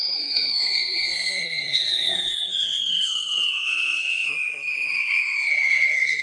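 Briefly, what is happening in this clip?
Scream 100 XXL whistling firecracker going off on the ground.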